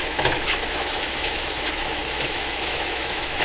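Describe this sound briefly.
Ground beef sizzling as it browns in a frying pan, with a few soft scrapes of a spoon stirring.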